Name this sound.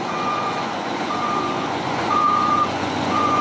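backup alarm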